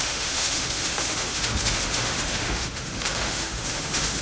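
Wind and rain during a thunderstorm: a steady hiss of rain with scattered drop hits, over a heavy, gusting rumble of wind buffeting.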